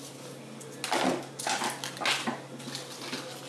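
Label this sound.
objects clattering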